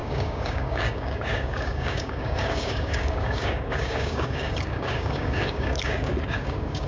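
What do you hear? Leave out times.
Close-up eating sounds: chewing and mouth clicks, with fingers mixing rice and curry on a metal plate, many small irregular clicks and crackles. A steady low rumble runs underneath.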